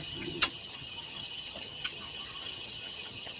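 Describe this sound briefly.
Crickets chirping at night in a steady, fast, even pulse that runs on without a break, with a faint click or two of tableware.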